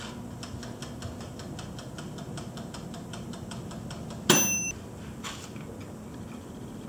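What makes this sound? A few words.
toaster oven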